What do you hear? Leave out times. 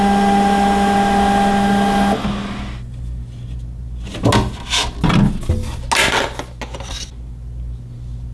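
Creality K1 3D printer running a print.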